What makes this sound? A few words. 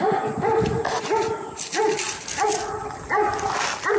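dog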